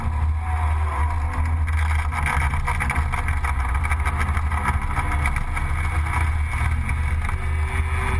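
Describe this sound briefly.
Gilera Runner 180 scooter engine running under way, heard from on board, its note rising and falling with the throttle through the bends.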